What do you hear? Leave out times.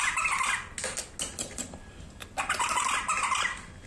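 Caged white-eared bulbul calling: scattered short chirps and three longer harsh calls, with light clicks and taps around the cage.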